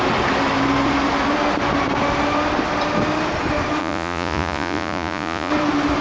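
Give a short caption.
A Segway's drive motors and gearbox giving a steady whine as it rolls along, with wind rushing over the microphone.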